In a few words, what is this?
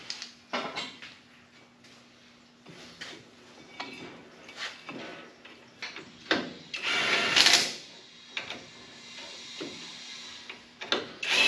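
power tool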